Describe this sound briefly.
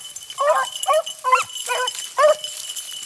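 Hunting beagles barking and yelping in quick, excited bursts while nosing at the ground, giving voice on a rabbit they have jumped.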